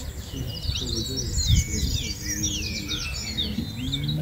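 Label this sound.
songbird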